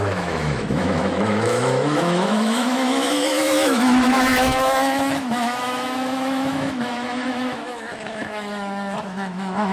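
Rally car engine accelerating hard, revs climbing steeply and then held high with a few brief dips as the driver changes gear or lifts. It fades as the car pulls away near the end.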